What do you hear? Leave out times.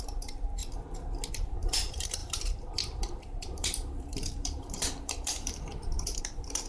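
Thin galvanized iron track plates of a homemade RC tank track clicking and clinking against each other as they are fitted together and worked by hand. The light metal clicks come at an irregular rate.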